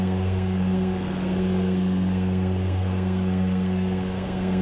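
Cockpit drone of a de Havilland Canada DHC-6 Twin Otter's two Pratt & Whitney PT6A turboprops and propellers at climb power after takeoff. It is a steady low hum with a deeper tone beneath it and a faint high whine.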